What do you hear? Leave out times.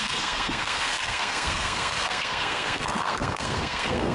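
Ice hockey skate blades carving and scraping across the ice, with scattered sharp clicks and knocks of sticks and puck.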